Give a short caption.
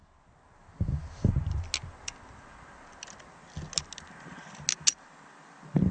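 Webley Eclipse .22 underlever spring air rifle being shot and worked.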